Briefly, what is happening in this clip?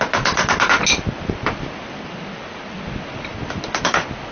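Wooden deck-chair parts knocking together as the curved top rail is fitted onto the side legs.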